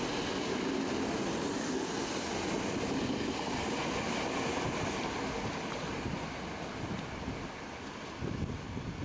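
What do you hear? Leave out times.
Tokyo Metro 06 series electric train running through a station without stopping.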